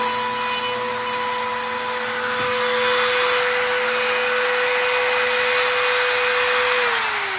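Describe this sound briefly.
Compact trim router running at a steady high whine as it cuts a groove into a chest freezer's top trim.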